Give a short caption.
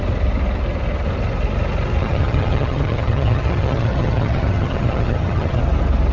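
Old Toyota Land Cruiser jeep engines idling, a steady low rumble heard from beside and inside the 1978 tour jeep.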